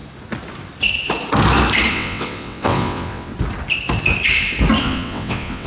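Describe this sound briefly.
Squash rally.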